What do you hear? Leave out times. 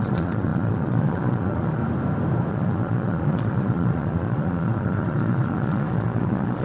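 Steady running noise inside the cabin of an N700-series Shinkansen train travelling at speed.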